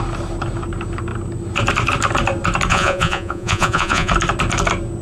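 Typing on a computer keyboard: a quick run of keystrokes in several short flurries, starting about one and a half seconds in and stopping shortly before the end.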